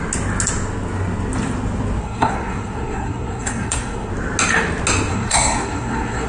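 A spoon clinking and scraping against a ceramic bowl as soaked flattened rice (aval) is scooped into beaten egg batter: scattered sharp clinks, a quick cluster of them in the second half, the loudest about five seconds in.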